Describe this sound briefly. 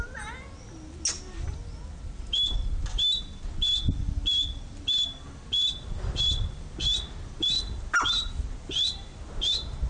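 Partridges calling.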